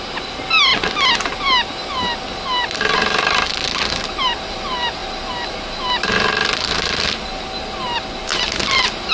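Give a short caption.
Animal calls.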